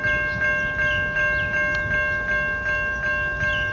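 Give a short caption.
Heritage train approaching.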